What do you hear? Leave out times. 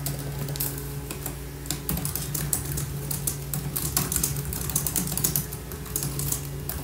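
Typing on a computer keyboard: rapid, irregular key clicks, faint, over a steady low hum.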